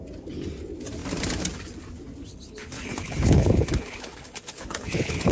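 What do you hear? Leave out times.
Domestic pigeons cooing steadily.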